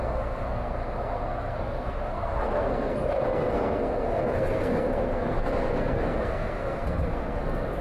Songshan-Xindian Line, Taipei City - In the subway